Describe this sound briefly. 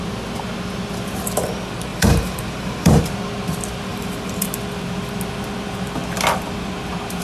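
Garlic cloves being peeled and cut with a kitchen knife on a wooden cutting board.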